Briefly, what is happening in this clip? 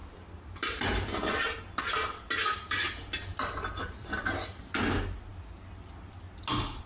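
Metal serving spoon clanking and scraping against aluminium cooking pots as chicken curry is scooped from a pan and spooned into a large stockpot for layering biryani. The strikes come irregularly, a dozen or so sharp clanks with short scrapes between them.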